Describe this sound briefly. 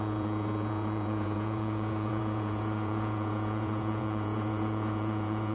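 Ultrasonic cleaner running with coins in its water bath.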